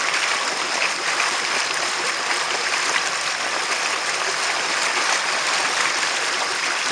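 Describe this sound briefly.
Water rushing and hissing in the jet wake behind a Sea-Doo GTX personal watercraft cruising at low speed.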